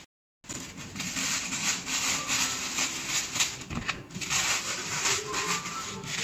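Thin plastic carry bag rustling and crinkling in irregular bursts as it is handled, starting just under half a second in after a brief dropout of all sound.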